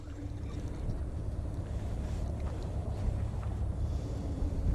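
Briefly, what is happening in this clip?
Wind buffeting the microphone, a steady low rumble, with rustling and handling noise from a jacket sleeve and a spinning reel and rod.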